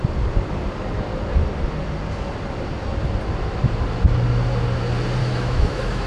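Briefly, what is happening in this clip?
Street traffic noise: a steady low rumble of cars passing on the road.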